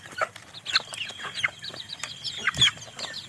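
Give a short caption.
A flock of young chickens feeding from a tray of grain: quick pecking clicks on the feed and tray.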